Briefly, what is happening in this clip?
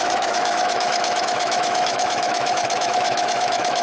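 Singer Tempo 20 electric sewing machine running at speed, stitching zigzag through denim: a steady motor whine with rapid needle strokes.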